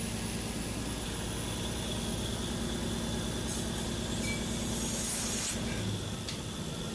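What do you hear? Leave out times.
Turbocharged swapped car engine idling steadily under the open hood.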